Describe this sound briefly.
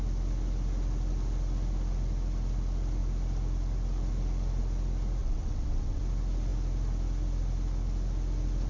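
New Holland Model 60 forage blower and the tractor powering it running steadily under load, as a John Deere 716A wagon's beaters feed chopped corn silage into the blower hopper.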